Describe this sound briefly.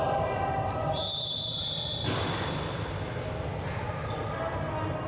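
Dodgeball rally in an echoing sports hall.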